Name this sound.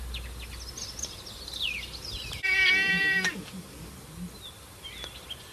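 cat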